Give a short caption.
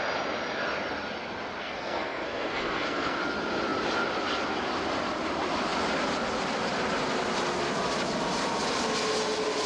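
Airbus A330-300 twin-jet on final approach, its engine whine and rumble growing steadily louder as it nears.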